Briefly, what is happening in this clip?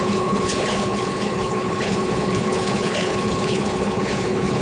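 Live fish flapping and water splashing in a canoe as cage traps are shaken out, heard as many scattered short clicks and slaps over a steady, unchanging hum.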